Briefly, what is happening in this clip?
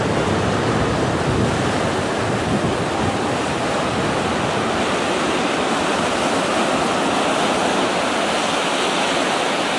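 Ocean surf breaking and washing onto a rocky, sandy shore: a steady rushing sound that swells now and then.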